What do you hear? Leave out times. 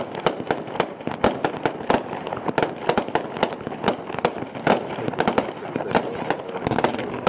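1.4G consumer aerial fireworks going off in a continuous barrage.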